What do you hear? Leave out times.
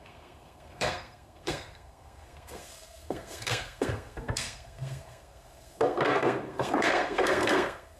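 Handling noises in a woodshop: scattered knocks and clatter of wooden pieces and hand tools.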